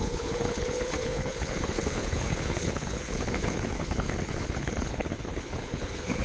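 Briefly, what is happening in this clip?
Electric go-kart motor whining under way, its pitch rising and falling as the kart speeds up and slows through the corners, over a heavy rumble.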